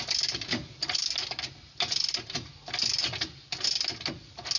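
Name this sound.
ratchet wrench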